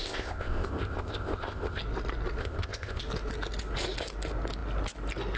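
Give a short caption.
Close-miked eating of crab and shrimp: shells crunching and cracking and the food being chewed, a dense, continuous run of crackly clicks.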